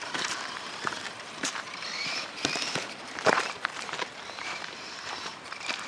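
Traxxas 1/16 Summit VXL RC truck's brushless electric motor whining in short bursts as it drives over gravel, mixed with footsteps crunching on gravel and scattered sharp clicks.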